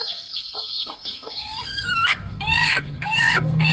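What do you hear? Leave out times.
Chicks peeping rapidly and continuously.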